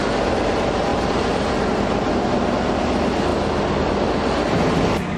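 A train running close by: a steady rumble of wheels and running gear with a low hum. About five seconds in, the sound changes abruptly to a duller version of the same rumble.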